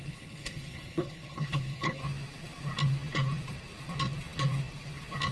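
Rear sway bar link bolt on a Jeep Wrangler JK knocking in its mounting hole, which has ovaled out and lets the bolt move: sharp metallic clicks in pairs, the pairs repeating about every second and a quarter, over a low steady hum.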